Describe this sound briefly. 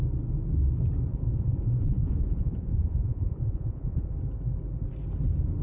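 Steady low road-and-engine rumble of a car driving along a street, heard from inside the cabin.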